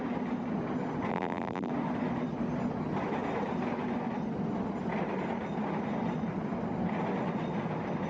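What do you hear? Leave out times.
KA Ciremai passenger train running past close by: a loud, steady rumble of the carriages rolling on the rails, with a faint regular beat of wheels over the track.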